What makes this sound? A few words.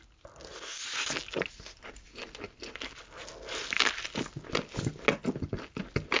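eating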